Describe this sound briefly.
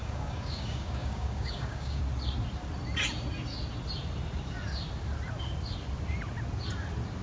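Northern bobwhite quail calling softly: faint, scattered short high chirps and peeps.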